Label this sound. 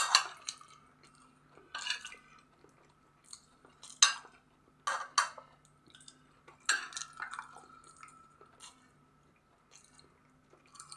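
chewing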